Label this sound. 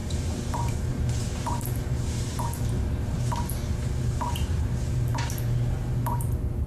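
hair handling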